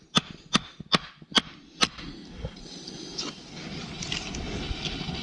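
A run of about seven sharp wooden knocks, a little over two a second, as kindling is split for a campfire; they stop about two seconds in. A steady rushing noise follows.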